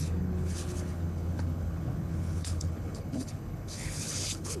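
Handling noise from the phone filming: scattered sharp clicks, one louder click about halfway, and a short rustling hiss near the end as the camera moves, over a low steady hum that fades out partway through.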